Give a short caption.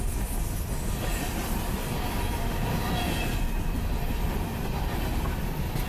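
Freight train of hopper cars rolling past close by: steady, loud rumble of wheels on rail, with brief high-pitched wheel squeals now and then.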